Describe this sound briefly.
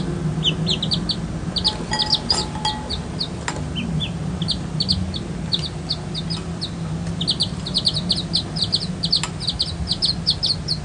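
Ducklings peeping.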